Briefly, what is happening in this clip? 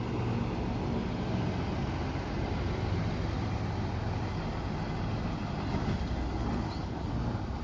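Intercity bus's diesel engine running as the coach drives slowly past, growing louder as it nears and easing as it pulls away.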